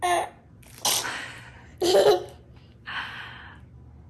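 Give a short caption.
A young girl's playful vocal noises.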